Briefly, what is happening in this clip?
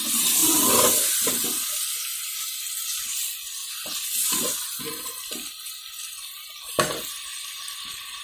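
Mutton pieces sizzling as they fry in oil in an aluminium pressure cooker, stirred with a steel ladle that scrapes and clinks against the pot.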